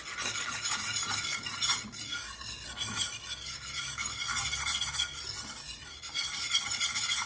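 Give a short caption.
Wire whisk beating a thin yoghurt sauce in a frying pan, with quick, continuous scraping strokes against the pan.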